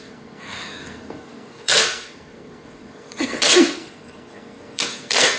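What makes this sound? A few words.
tape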